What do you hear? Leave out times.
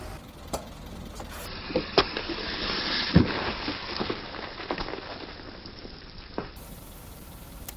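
Car tyre rolling onto and crushing a watermelon rind stuffed with a Pepsi bottle and a roll of Mentos.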